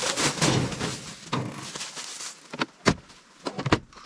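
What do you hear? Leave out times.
Rustling and crackling of a white sack and dry bread loaves being handled and shifted.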